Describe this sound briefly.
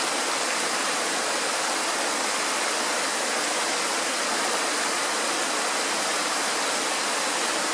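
Kirowa Woda mountain stream rushing over rocks in a small rapid: a steady, even rush of water that does not change.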